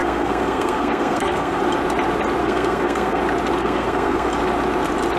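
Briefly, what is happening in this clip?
Bologna slices frying in hot oil in a stainless steel pan: a steady sizzle with small scattered crackling pops.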